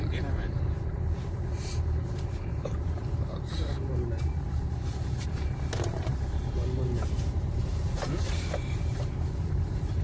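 Steady low road and engine rumble heard from inside a moving car's cabin, with faint voices now and then.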